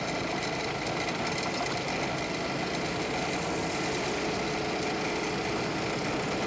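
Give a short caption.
Small racing kart engine running at speed, heard close up from on board the kart. It is loud and continuous, with its pitch rising and falling gently as the kart goes down the straight and through the corners.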